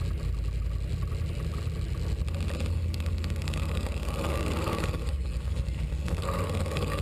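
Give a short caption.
ATV engine running close by with a steady low drone.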